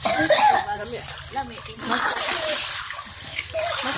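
Children's voices calling and chattering over splashing water as they swim in a hot-spring pool, loudest about half a second in.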